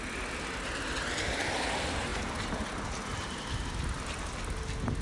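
Passing vehicle traffic, a steady low rumble that swells and fades in the middle. Near the end, wind buffets the microphone a couple of times.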